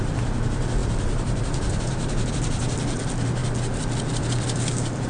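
Seasoning being shaken from a small shaker onto a raw fish fillet on parchment paper: a soft, fast, steady rattle of grains, over a low steady hum.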